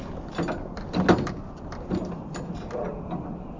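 A series of irregular knocks and clicks, the loudest a little over a second in, over a low steady rumble.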